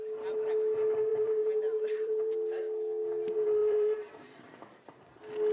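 A horn sounding two steady low notes together for about four seconds, then a short blast near the end, over voices on the ground.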